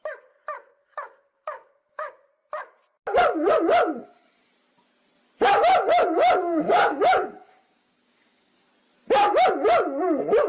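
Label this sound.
dog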